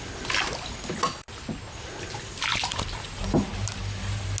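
Water splashing and dripping in short irregular bursts beside a small hand-rowed boat moving slowly along a calm canal, as the rowing strokes dip into the water. A low steady hum comes in about three and a half seconds in.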